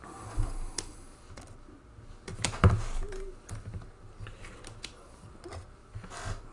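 Hard plastic card holders clacking as they are lifted off clear plastic display stands and handled. The sound is a scatter of light clicks and knocks, with one louder knock about two and a half seconds in.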